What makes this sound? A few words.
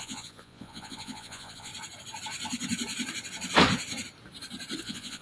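colored pencil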